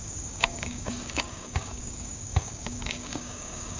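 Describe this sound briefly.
Steady, high-pitched chorus of insects chirring, with a few faint scattered clicks.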